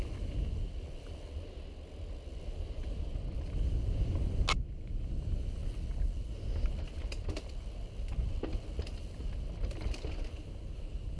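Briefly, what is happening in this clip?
Mountain bike riding fast down dirt singletrack, heard from a camera on the rider: a continuous rumble of wind on the microphone and tyres on dirt, broken by a few sharp clicks and rattles from the bike over bumps.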